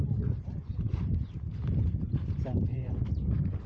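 Several people talking as they walk along in a group, over a steady low rumble.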